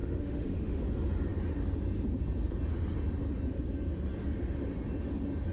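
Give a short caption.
Freight cars of a mixed freight train rolling past at steady speed: a loud, steady rumble of steel wheels on rail with a rhythmic clickety-clack over the rail joints.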